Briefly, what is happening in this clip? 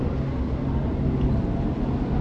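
Bicycle riding over brick paving: a steady low rumble from the tyres on the bricks and rattling of the bike, with city street noise around it.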